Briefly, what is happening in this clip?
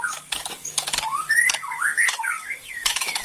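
White-rumped shama singing: varied whistled phrases and rising runs of notes, broken by dry rapid clicking and crackling rattles, the 'kretekan' call.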